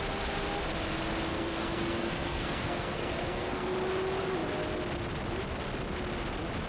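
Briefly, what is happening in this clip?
Porsche GT3 RS's flat-six engine under hard running on track, heard from inside the cabin. Its note climbs gradually and breaks at gear changes, over heavy wind and tyre noise.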